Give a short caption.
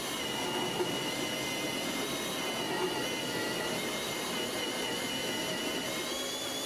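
Milwaukee Fuel right-angle drill (Super Hawg) running under load, driving a hole saw through wood.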